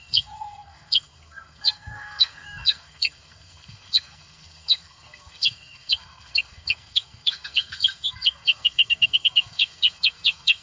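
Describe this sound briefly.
Black-headed bulbul (kutilang sutra) singing long runs of fast, sharp repeated notes.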